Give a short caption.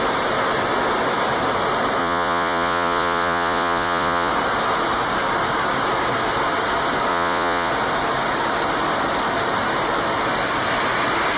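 Steady, even rushing hiss of a gear grinding machine working the teeth of a large double helical gear.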